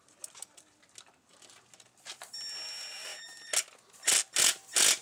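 Light clicks of metal parts being handled, a brief squeak, then a quick run of loud metallic clunks near the end as the clutch release bearing and slave cylinder assembly is seated on the transmission and checked for play.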